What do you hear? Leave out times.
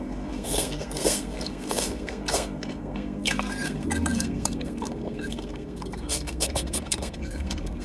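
Chewing of spicy instant noodles, with a metal fork scraping and clinking against a ceramic bowl in many short clicks.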